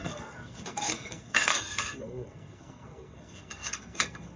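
Handling noises from a plastic bag and cookware: a burst of rustling about one and a half seconds in, and several light clinks and knocks near the end.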